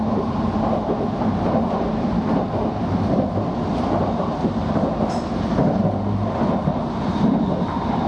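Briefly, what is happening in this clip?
Tokaido Shinkansen Nozomi bullet train running at speed, heard from inside the passenger cabin.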